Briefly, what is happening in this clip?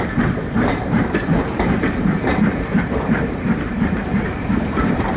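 A steam-hauled passenger train pulling away past the listener.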